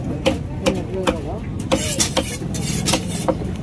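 Heavy broad-bladed fish-cutting knife chopping tripletail fish into chunks on a wooden log block. About ten sharp chops come at two to three a second, each with a brief ring, over a low steady background rumble.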